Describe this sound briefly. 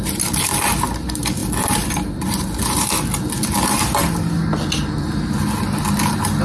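Kitchen knife chopping bacon on a wooden cutting board.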